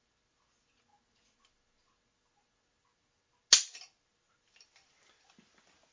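Browning Hi Power Mark III's hammer falling once, a single sharp, loud click about three and a half seconds in, as a trigger pull gauge draws the trigger of the unloaded pistol through its break at just under 5¾ pounds. A few small clicks follow at once, then faint handling.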